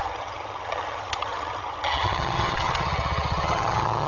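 Bajaj Avenger 220's single-cylinder engine: quiet at first with a few sharp clicks, then about two seconds in the throttle opens abruptly and the engine's pulsing note comes in loud, climbing in pitch as the motorcycle pulls away.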